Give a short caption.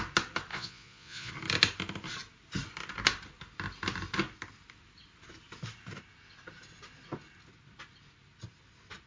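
Table saw running.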